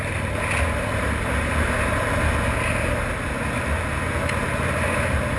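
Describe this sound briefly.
Harley-Davidson V-twin motorcycle engine running as the bike rides along.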